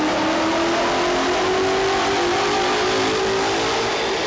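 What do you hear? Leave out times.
2011 Ford Mustang GT's 5.0 Coyote V8 running on a chassis dyno.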